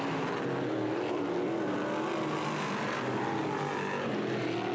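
Several dirt-track sportsman modified race cars' V8 engines running hard at racing speed, their pitch rising and falling as they lap the oval.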